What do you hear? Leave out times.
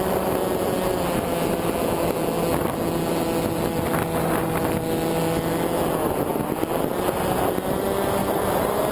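Motor and propeller of an FPV flying wing heard from the onboard camera in flight.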